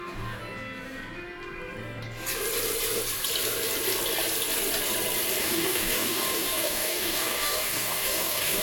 Ascolto il tuo cuore, città. I listen to your heart, city. Several chapters **SCROLL DOWN FOR ALL RECORDINGS** - Round Noon bells on September 8th, Tuesday in the time of COVID19 Soundwalk
"Round Noon bells on September 8th, Tuesday in the time of COVID19" Soundwalk
Chapter CXXX of Ascolto il tuo cuore, città. I listen to your heart, city
Tuesday, September 8st, 2020, San Salvario district Turin, walking to Corso Vittorio Emanuele II and back, five months and twenty-nine days after the first soundwalk (March 10th) during the night of closure by the law of all the public places due to the epidemic of COVID19.
Start at 11:51 a.m. end at 00:17 p.m. duration of recording 25’46”
The entire path is associated with a synchronized GPS track recorded in the (kmz, kml, gpx) files downloadable here: